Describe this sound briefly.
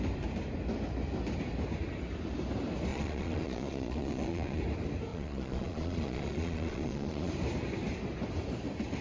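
Mixed manifest freight train's cars rolling past at speed: a steady rush of steel wheels on rail with clickety-clack over the rail joints.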